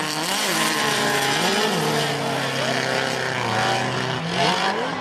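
Drift car engine revving hard during a sideways slide, the pitch climbing and dropping about a second in and near two seconds, held steady for a while, then rising again near the end, over a steady hiss of spinning tyres.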